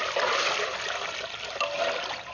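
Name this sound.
pouring water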